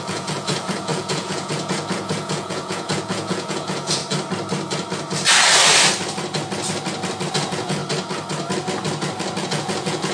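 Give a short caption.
CNY E900 computerized embroidery machine stitching a design, its needle running in a fast, even rhythm.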